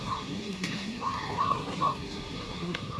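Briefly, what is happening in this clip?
A chorus of caged zebra doves (perkutut) cooing, their short repeated coo phrases following one another almost without a break.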